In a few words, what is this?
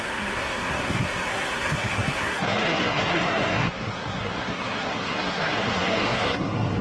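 train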